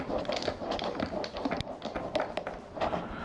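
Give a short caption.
Milk being frothed in a mini French press by pumping the plunger up and down, with ice cubes in the carafe.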